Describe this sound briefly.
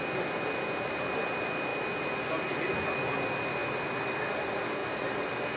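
Wohlenberg MCS-3 guillotine paper cutter's motor running steadily with the machine switched on: an even mechanical hum with a constant high whine over it.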